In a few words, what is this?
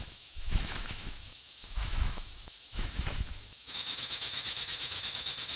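cricket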